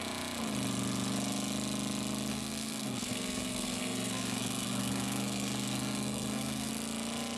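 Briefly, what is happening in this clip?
Lifted mud truck on tractor tires with its engine held at high revs as it churns through deep mud.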